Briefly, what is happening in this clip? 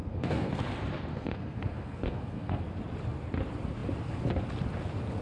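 Fireworks display heard from across the river: scattered bangs and crackling pops over a steady low rumble.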